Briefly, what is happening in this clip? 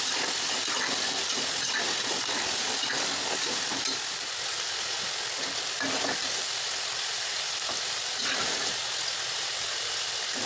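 Potato cubes deep-frying in hot oil in a stainless steel pot. The oil sizzles steadily, with scattered sharp clicks and pops. The potatoes are browned and nearly done.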